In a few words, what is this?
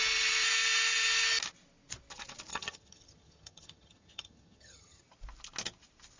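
electric bell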